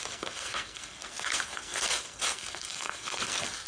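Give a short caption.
A yellow padded mailer being opened by hand and the phone case's clear plastic bag crinkled and pulled apart: irregular rustles and crinkles.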